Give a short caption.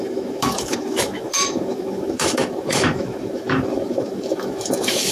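Metal ladle clinking and scraping against a stainless steel saucepan while scooping out boiled tomatoes, jalapeños and cooking water, with short splashing and pouring sounds.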